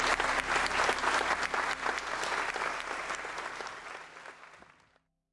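Wedding guests applauding, a dense patter of many hands clapping that fades steadily and cuts out about five seconds in.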